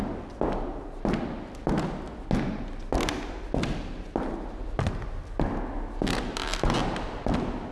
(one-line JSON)
{"title": "Art Galery Maribor - walking with technological ears close to the old parquet floor", "date": "2014-10-01 15:02:00", "latitude": "46.56", "longitude": "15.64", "altitude": "273", "timezone": "Europe/Ljubljana"}